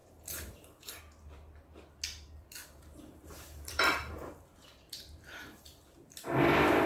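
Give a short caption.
Close-up eating sounds: scattered short clicks and smacks of chewing and utensils.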